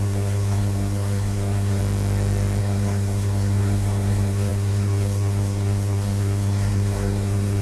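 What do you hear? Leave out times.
Steady electrical mains hum: an even low drone with a buzzy row of overtones above it, unchanging throughout.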